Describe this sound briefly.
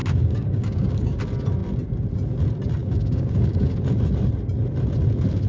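Car driving along an unpaved dirt road, heard from inside the cabin: a steady low rumble of engine and tyres, with occasional sharp knocks and rattles as it goes over bumps.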